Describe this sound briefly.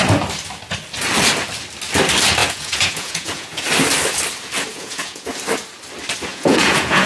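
Two excited dogs scrambling and jumping on a parquet floor, paws scuffling and claws clicking in an irregular patter, with a plastic gift bag rustling.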